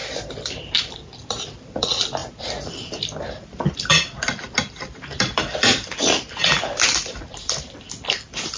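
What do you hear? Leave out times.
Close-miked chewing and biting of seafood, with wet mouth sounds and frequent short clicks of forks and spoons against plates.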